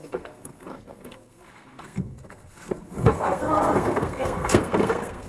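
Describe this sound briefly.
Muffled voices.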